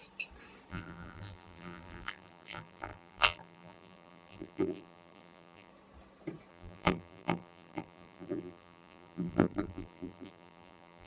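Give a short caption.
Irregular small clicks and light knocks, with brief rustling, from a soldering iron's metal parts being handled by hand and a small screw being turned with a screwdriver.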